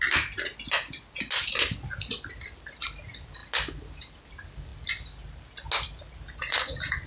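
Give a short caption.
Several cats crunching dry kibble: many short, irregular crunches and chewing clicks from cats eating together.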